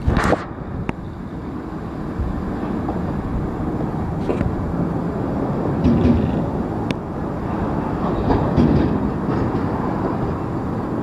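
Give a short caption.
Slow-moving freight train of tank cars rolling past: a steady rumble of steel wheels on the rails, with a few sharp clicks.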